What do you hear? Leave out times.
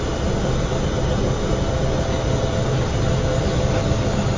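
CNC vertical machining centre running a drilling cycle, a twist drill cutting an aluminium block, over a steady machine hum.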